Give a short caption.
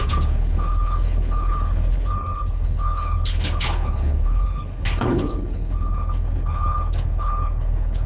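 Dump truck backing up.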